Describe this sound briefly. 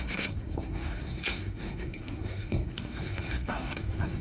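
Paper handled and crinkled as a rolled paper sword's green grip is wrapped and pressed.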